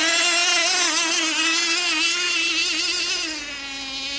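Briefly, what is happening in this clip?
Single-cylinder two-stroke nitro glow engine of a TFL Caudwell F1 RC racing boat running flat out, a high, buzzing engine note whose pitch wavers continually.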